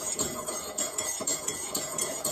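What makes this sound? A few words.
spoon stirring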